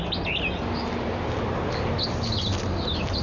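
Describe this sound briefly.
Birds chirping in short scattered calls over a steady background of outdoor noise.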